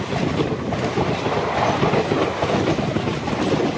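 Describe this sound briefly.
Passenger coaches of an express train passing close at speed: a loud, steady rush of wheel and rail noise.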